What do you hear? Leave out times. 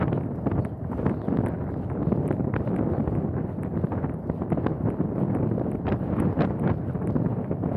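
Wind buffeting the microphone of a camera riding on a moving bicycle: a loud, continuous rumble, with frequent irregular clicks and knocks from the ride over the road.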